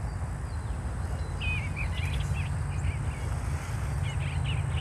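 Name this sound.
bird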